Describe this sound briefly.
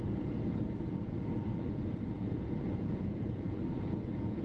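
Boeing 777-300's turbofan engines at takeoff thrust, heard from inside the cabin over the wing: a loud, steady jet roar with steady fan tones through the takeoff roll and climb-out.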